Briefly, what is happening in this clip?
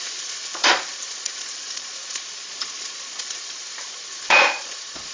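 Minced garlic sizzling in hot oil in the non-stick bowl of a Moulinex Cookeo multicooker on its browning setting: a steady frying hiss that starts as the garlic goes in, broken by a few sharp clicks and pops.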